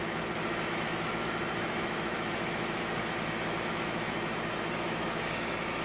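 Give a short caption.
John Deere 4066R compact tractor's diesel engine running steadily while its front loader hydraulics lower the raised work basket.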